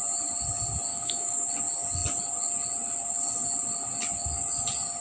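Chicken pieces deep-frying in hot oil in an aluminium kadai: a steady sizzle, with a few light clicks of a wire strainer against the pan as the pieces are lifted out.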